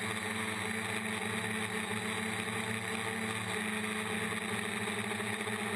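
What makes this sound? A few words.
quadcopter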